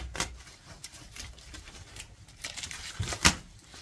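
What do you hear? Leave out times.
Old fabric lining being torn and pulled away from a wicker pram body: dense crackling and ripping with many sharp snaps.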